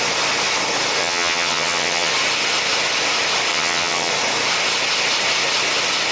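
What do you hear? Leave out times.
Steady rush of air from the air supply that holds a marble floating in its jet, an even hiss with a faint low motor hum underneath, unchanging throughout.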